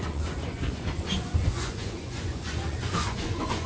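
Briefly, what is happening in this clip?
Train wheels rumbling and clattering along the track, heard from an open passenger car, with steady clicks over the rail joints.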